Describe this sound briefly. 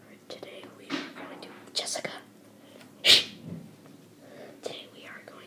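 Whispering: short, breathy whispered phrases with no voiced speech.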